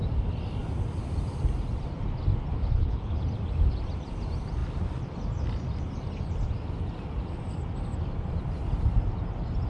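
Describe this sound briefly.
Outdoor ambience: a steady low rumble.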